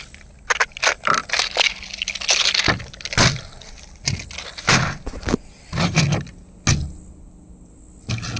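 Handling noise: irregular clicks, taps and rustles as .22 cartridges and their clear plastic box are picked up and set down on a plastic table, with a lull about six and a half seconds in.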